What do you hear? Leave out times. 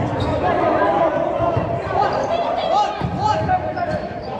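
Indoor volleyball play on a gym court: sharp smacks of the ball being hit and striking the floor.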